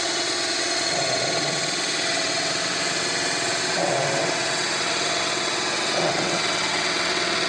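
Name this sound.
wood lathe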